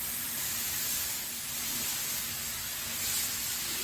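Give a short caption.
3M compressed-air paint spray gun hissing steadily as it lays on a heavy final coat of satin black paint.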